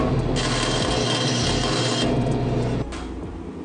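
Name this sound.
bandsaw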